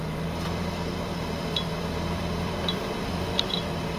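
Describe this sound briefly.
Mack MR front-loader garbage truck with a Heil body running steadily at raised engine revs while its hydraulic forks lift a dumpster over the cab and tip it into the hopper.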